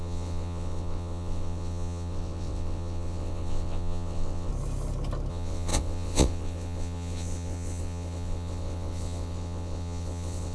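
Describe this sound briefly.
Keys jangling and scattered clicks and knocks.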